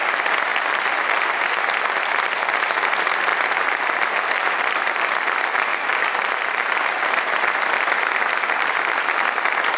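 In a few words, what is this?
applause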